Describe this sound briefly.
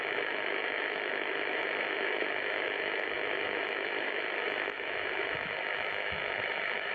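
Receiver hiss and static from a CB radio on upper sideband at 27.595 MHz, played through its external Euro CB speaker, with no station coming through.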